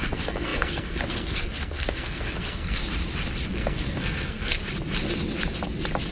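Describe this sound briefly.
Footsteps walking along a dirt path scattered with dry leaves.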